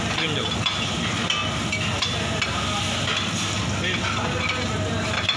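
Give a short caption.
Chopped onion, garlic and bell peppers sizzling as they sauté in a stainless steel frying pan over a gas flame turned up high, with a metal spoon stirring and clicking against the pan.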